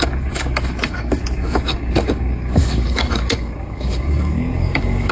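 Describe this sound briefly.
Scattered sharp plastic clicks and taps as a car wiring connector is handled and pushed into its socket.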